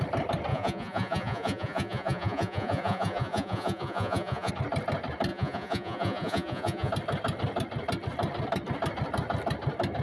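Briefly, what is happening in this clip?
Small boat engine running steadily, with a fast, even beat of firing strokes.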